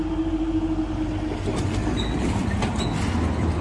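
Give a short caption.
Level crossing barriers rising.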